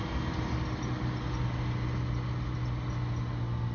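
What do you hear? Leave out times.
Armoured military vehicle driving across grass: its engine and drivetrain give a loud, continuous drone and whine.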